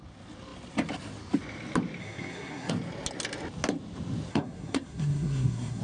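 Sharp clicks and taps of a thin metal pick tool prying at a plastic push clip in a carpeted trunk-lid liner, about one every half second to second. From about five seconds in there is a rubbing rustle of cloth gloves against the liner.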